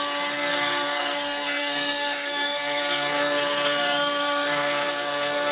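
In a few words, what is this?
router table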